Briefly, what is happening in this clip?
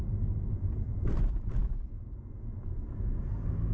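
A car being driven: a steady low rumble of engine and road noise.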